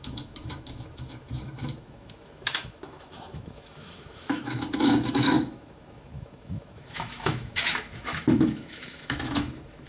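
Nylon nut spun along M8 threaded rod with rapid light clicking. It is followed by clacks and knocks as a 3D-printed spool holder with a 608 bearing is slid onto the rod and a filament spool is fitted onto it. The loudest clatter comes about five seconds in.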